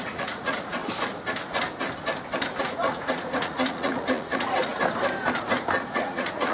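Small narrow-gauge steam locomotive passing at slow speed: its exhaust chuffs in quick, even beats, with steam hissing.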